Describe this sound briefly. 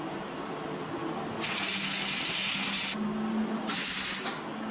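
MIG welder tack-welding thin muffler sheet steel at low amps and high wire speed: a string of short bursts of arc crackle with pauses between, a few of them held longer, over a steady low hum. Short tacks like these keep the thin metal from burning through.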